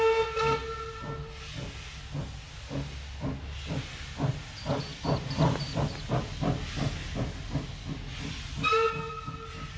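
Steam locomotive C17 971 sounding its whistle for nearly two seconds, then working hard with a run of rhythmic exhaust chuffs, about three a second, under a steady steam hiss. It gives a second, short whistle near the end.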